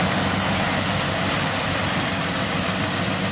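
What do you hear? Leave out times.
Kubota rice combine harvester running steadily under load while cutting and threshing rice. Its diesel engine drones with a high steady whine from the machinery on top.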